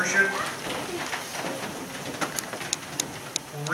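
A man's voice speaking briefly, then a pause of about three seconds holding faint room noise and a few small clicks, before speech starts again at the very end.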